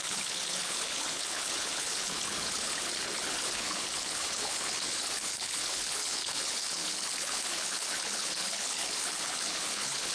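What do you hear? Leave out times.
Steady rushing of a stream, with a few faint small pops over it.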